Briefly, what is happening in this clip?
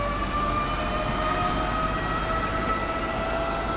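Mercedes Vision AVTR electric concept car driving: a steady rushing road and wind noise, with a whine of several tones that slowly rises in pitch.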